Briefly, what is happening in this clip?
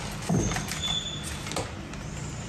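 Books being put away on a wooden shelf.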